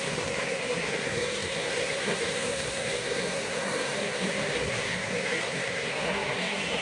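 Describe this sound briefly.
Electric go-karts running at speed: a steady motor whine over a constant rush of noise, the whine drifting slowly up and down in pitch.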